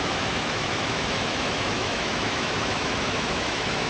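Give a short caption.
Canyon stream rushing over rocks, a steady hiss of running water.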